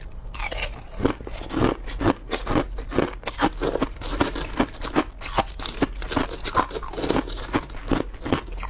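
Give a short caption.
Crushed ice being bitten and chewed close to a lapel microphone: dense, continuous crunching and cracking.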